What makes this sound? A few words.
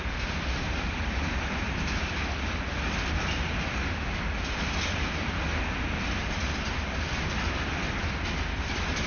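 freight train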